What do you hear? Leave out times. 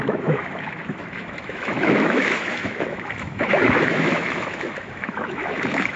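Kayak paddle strokes splashing in a shallow stream, paddling against the current.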